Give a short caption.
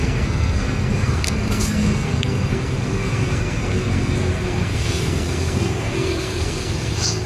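Steady low outdoor rumble.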